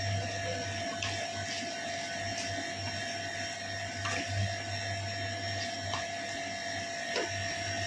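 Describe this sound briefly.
A wooden spatula stirring chicken in a nonstick frying pan.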